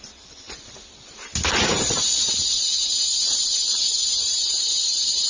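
A thump, then a steady high-pitched insect chorus that starts suddenly and cuts off near the end.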